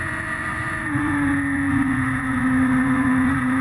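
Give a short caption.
Motorcycle engine held at high revs, heard from an onboard camera. Its note steps down and climbs back several times as the bike is ridden through corners.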